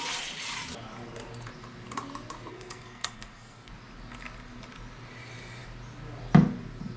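Kitchen tap water running into a stainless steel sink, shut off about half a second in. Then small clicks and knocks of a container being handled, with two louder clunks near the end.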